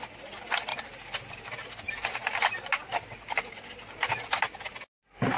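Soft makeup brush sweeping dust off a plastic toy locomotive, with irregular light taps and knocks as the toy is handled and turned over.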